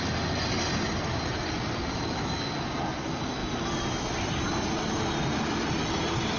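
Deutz-Fahr Agrotron 265 tractor's diesel engine running hard under full load, loud and steady, while it drags a weight-transfer pulling sledge through the dirt.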